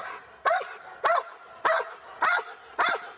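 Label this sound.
dog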